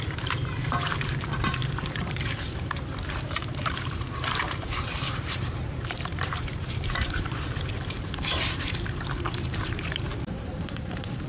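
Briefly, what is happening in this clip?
Wet squelching of hands rubbing a chopped marinade into a whole raw chicken in a pan.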